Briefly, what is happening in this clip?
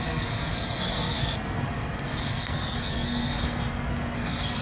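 Wind rumbling on the camera microphone over the faint, steady hum of a boat motor.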